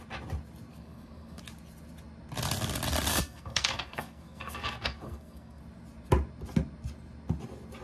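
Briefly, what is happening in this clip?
A deck of tarot cards being shuffled by hand.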